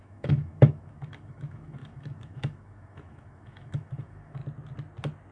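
Buttons of a Casio scientific calculator being pressed: a string of small, irregular plastic clicks. Two louder knocks about half a second in, as the calculator is put down on the paper.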